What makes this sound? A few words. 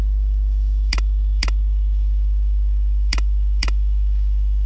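mouse click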